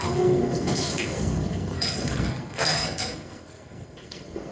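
Rice being mixed by hand on a metal plate, with light clicks and scrapes of the fingers against the plate. The sharpest click comes about three seconds in.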